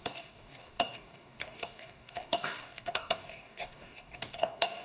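A muddler crushing basil and grapefruit wedges in a stainless steel cocktail shaker, pressing out the juice. It knocks and clinks against the metal tin at an irregular pace, several strikes a second, some with a brief ring.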